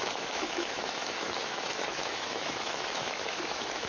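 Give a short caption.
Steady rain falling, an even hiss with scattered small drop ticks.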